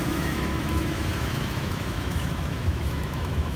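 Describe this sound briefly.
Steady low rumble of street motor traffic.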